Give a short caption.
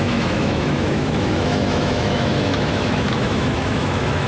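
Loud amplified sound from a concert stage PA: a steady low, droning rumble with held low tones and no clear beat, heavily saturated on the microphone.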